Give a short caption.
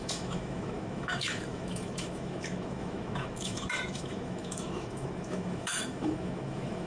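Metal spoons clinking against ceramic plates and bowls during a meal.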